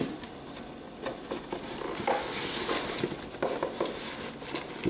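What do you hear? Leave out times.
Handling noise from a hand-stitched book with thick cardboard pages and loose papers being moved about: bursts of rustling with about five sharp knocks.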